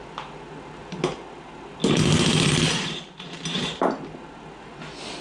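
DeWalt cordless impact wrench with an 18 mm socket hammering for about a second to loosen a nut on a tractor hitch's draft arm. A few short metallic clicks come before and after it.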